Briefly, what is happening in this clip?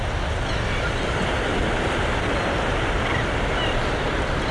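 Gentle surf washing on the beach with wind rumbling on the microphone, a steady even wash. A few brief, faint high calls from the resting flock of shorebirds come through now and then.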